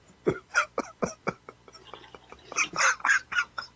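Soft, breathy laughter: a run of quiet chuckles in the first second and a half, a short pause, then another burst of chuckling near the end.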